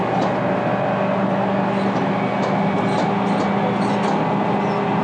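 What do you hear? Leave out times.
Running sound inside a JR Kyushu 811 series 100-subseries motor car between stations, with the steady hum of its thyristor phase-controlled traction equipment and motors.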